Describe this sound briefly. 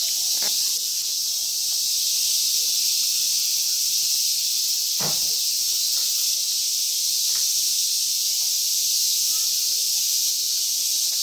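Cicadas in a summer chorus: a loud, steady, high-pitched hissing drone that does not let up. A few faint low knocks sound over it.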